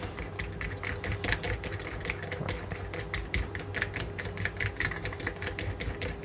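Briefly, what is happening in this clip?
Small plastic stirrer scraping and clicking rapidly against the inside of a small plastic cup, mixing Konapun powder and water into a thick red candy pizza sauce. A faint steady hum sits underneath.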